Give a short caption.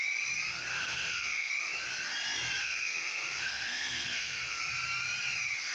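Handheld electric sander-polisher running against a plaster wall.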